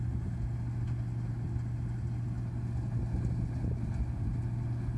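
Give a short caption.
Case IH 2188 combine harvester running while cutting and threshing soybeans: a steady low drone.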